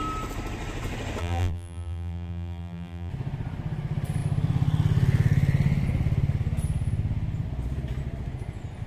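A slow-moving road vehicle's engine running with a low rumble, growing louder to a peak about five and a half seconds in and then fading. A brief loud burst comes about one and a half seconds in.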